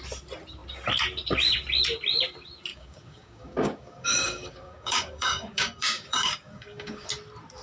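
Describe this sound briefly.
Fork and spoon clinking and scraping on a plate, in many short clicks.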